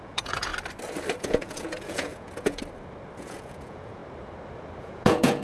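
Stones clacking and knocking against each other as rocks are picked up and set down by hand, in a scatter of short knocks, with a louder burst of sound about five seconds in.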